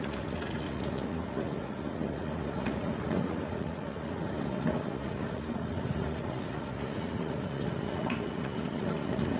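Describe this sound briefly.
Steady low rush of a gas stove burner under a pot of simmering soup, with a few light clicks of a metal spoon against the stainless steel pot as the soup is stirred.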